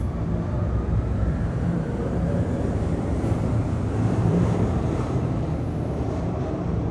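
Airplane passing overhead: a steady low rumble that builds to its loudest about two thirds of the way through, then eases off.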